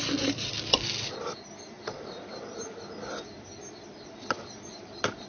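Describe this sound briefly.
A metal ladle stirring soup in an aluminium pot. It gives a few sharp clicks against the pot's side.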